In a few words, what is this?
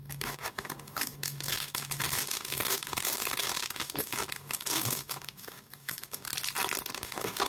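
card pack wrapper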